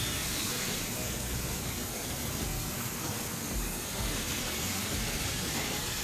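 Senfeng fiber laser cutter cutting steel plate: a steady rushing hiss from the assist-gas jet blowing molten metal and sparks through the cut, with the machine's running noise underneath.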